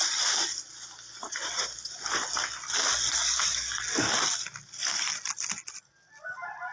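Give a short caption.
Dry leaves, fronds and brush rustling and crackling close to the microphone in uneven bursts as someone pushes through thick undergrowth.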